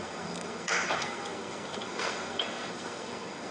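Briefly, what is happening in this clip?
Light metallic clicks and taps of a bolt being started by hand through a rock slider into its mounting hole under a Jeep's rocker panel: a handful of scattered ticks.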